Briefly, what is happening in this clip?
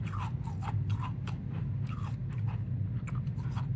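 Powdery shaved ice crunching and crackling as it is squeezed and packed between rubber-gloved hands: a dense, irregular run of fine crisp crackles over a steady low hum.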